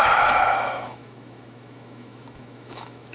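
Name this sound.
chewing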